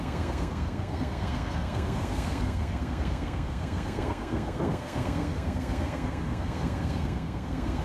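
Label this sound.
train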